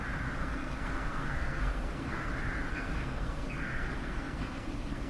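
Crows cawing repeatedly, a run of harsh caws about one a second, with a few faint higher chirps between them.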